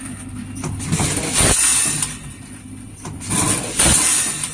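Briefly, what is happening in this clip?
Premade-pouch rotary fill-and-seal packing machine running through its cycle.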